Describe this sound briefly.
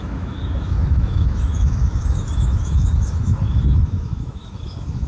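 Outdoor ambience.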